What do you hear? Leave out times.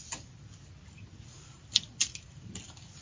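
A fishing hand line and hook being handled in a small boat.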